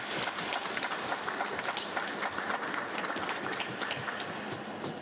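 Applause from the arena crowd and bench after a point, a dense patter of clapping that fades away near the end.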